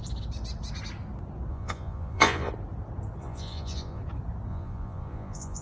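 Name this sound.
golf club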